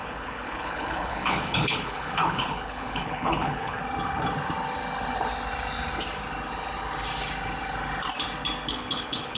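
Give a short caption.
Metal valve parts clinking and knocking as they are handled and set on a hydraulic press fixture, over a steady machine hum.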